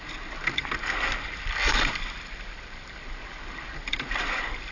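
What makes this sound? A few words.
rowing boat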